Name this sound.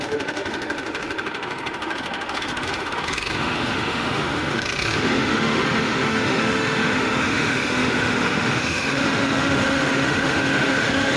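tractor engine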